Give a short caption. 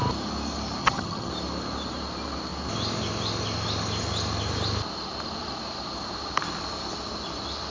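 An insect's steady high-pitched drone over a low outdoor rumble.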